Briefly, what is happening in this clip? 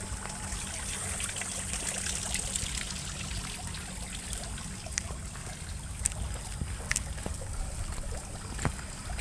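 Garden fountain water trickling steadily.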